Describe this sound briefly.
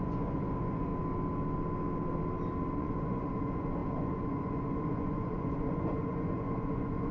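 Interior running sound of a KiHa 110 series diesel railcar: its diesel engine drones steadily under the floor over the rumble of wheels on rail, with a steady high whine above it.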